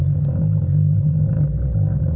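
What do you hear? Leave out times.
Muffled low rumble of water heard through a submerged camera.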